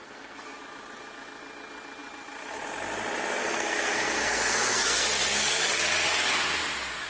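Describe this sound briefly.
Level-crossing warning bells ringing steadily and rapidly.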